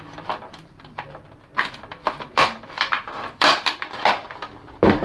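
Hard plastic Nerf blaster parts clicking and knocking as they are handled: a string of separate sharp clicks, the loudest about three and a half seconds in, with a busier cluster near the end.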